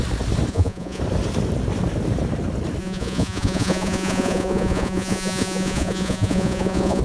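Wind buffeting the microphone over the rush of sea water along a moving boat's bow. About five seconds in, a louder hiss of splashing water.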